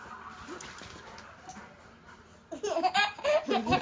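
A baby laughing in short, pitched bursts, starting a little under three seconds in.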